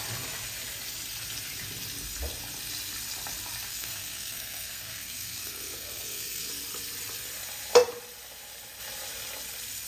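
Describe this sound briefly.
Kitchen cookware and utensils being handled while cooked pasta is drained: a steady hiss with a few sharp clinks and knocks.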